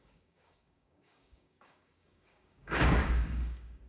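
A white interior door being opened by its lever handle: a loud rush of noise about a second long near the end, after a few faint ticks.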